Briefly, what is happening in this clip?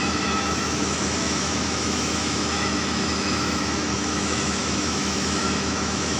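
Large engine lathe running steadily with a heavy die workpiece turning in its chuck: a continuous machine drone with several steady tones.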